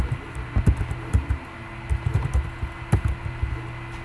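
Computer keyboard keys being typed in short, irregular strokes over a steady low hum.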